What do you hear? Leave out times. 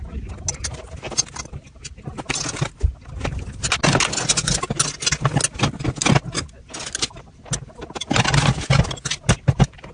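Aluminium extrusions knocking and clinking against each other and the work surface as the frame pieces are fitted and pushed together by hand. The clicks and knocks come irregularly.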